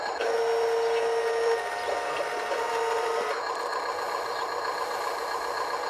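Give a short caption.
Radio-controlled model construction machines working: a steady motor and gear whine with scattered clicks and knocks. A few held beep tones sound.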